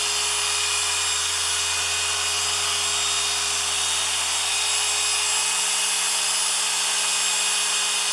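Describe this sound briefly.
Electric machine polisher running steadily on car paint, its motor hum changing pitch slightly a few times.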